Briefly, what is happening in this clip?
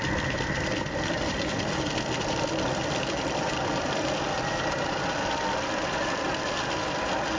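Thermomix-style kitchen robot blending at high power, its motor and blades running with a steady whir and a faint whine, as it purées dates and chistorra.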